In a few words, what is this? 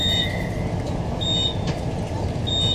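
train door beeper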